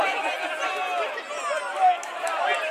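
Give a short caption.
Several people chattering and calling out close by, their voices overlapping continuously: spectators talking among themselves at a football match.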